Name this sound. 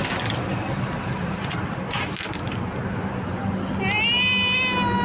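cat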